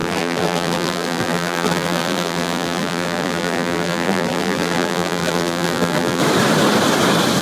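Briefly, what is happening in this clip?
Ocean surf: small waves breaking and washing up the beach, the rush swelling and fading.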